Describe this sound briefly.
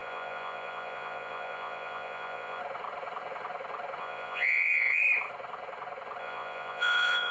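Sound-fitted model GWR streamlined diesel railcar idling through its small onboard speaker, a steady engine drone with no deep bass.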